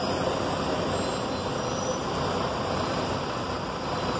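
Heavy rain pouring onto a flooded street, a steady rushing hiss of rain and water.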